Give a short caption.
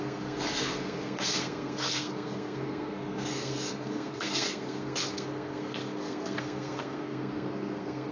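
Sheets of paper being sliced by the sharp edge of an axe ground from an old circular saw blade: a string of quick, crisp swishing cuts at irregular intervals, a sharpness test of the fresh edge. A steady low hum runs underneath.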